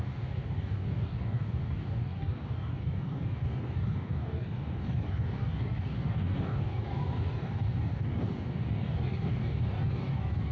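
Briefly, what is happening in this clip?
Crawling motorcycle and car traffic: a steady low rumble of many scooter and car engines close around, with no single event standing out.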